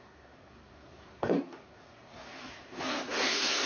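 A single thump, then a long rubbing scrape of cardboard and shrink-wrapped plastic as a boxed diamond painting kit is handled and slid out of its long cardboard shipping box.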